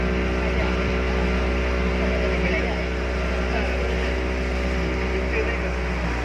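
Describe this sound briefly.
Motorboat engine running at a steady speed, heard from on board with wind and water noise.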